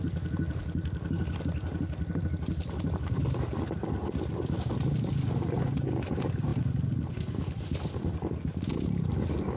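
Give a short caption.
Honda XRM underbone motorcycle's single-cylinder four-stroke engine running steadily while riding down a rocky dirt trail, with scattered knocks and rattles from the bike over the stones.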